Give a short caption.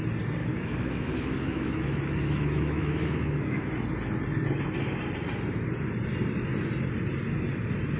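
Bird chirping over a steady low rumble of background noise: a string of short, high, falling chirps, often several in quick succession.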